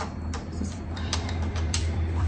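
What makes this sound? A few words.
equipment handling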